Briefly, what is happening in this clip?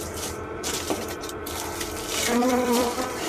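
Overwintered honeybee colony humming inside a wooden hive, a steady low drone that shows the clustered bees are still alive.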